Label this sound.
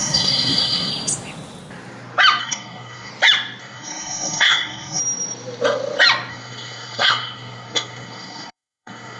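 puppy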